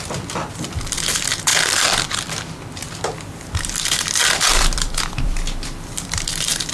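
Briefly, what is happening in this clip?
Foil wrappers of baseball card packs being torn open and crinkled.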